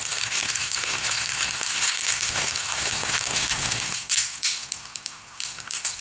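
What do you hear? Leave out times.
Campfire of birch bark and dry sticks burning.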